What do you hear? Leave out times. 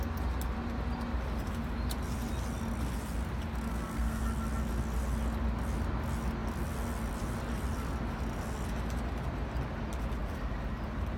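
Steady low outdoor rumble with a faint held hum, and a few faint ticks.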